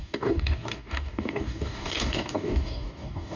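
Rustling and crackling of a rolled-up diamond painting canvas being handled and flattened out, with a sharper crackle a little over one and a half seconds in.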